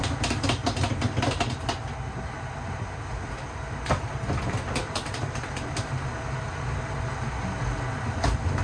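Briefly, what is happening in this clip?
Fishing boat's engine running with a steady low drone, under water noise and frequent sharp clicks and knocks from fishing gear on deck.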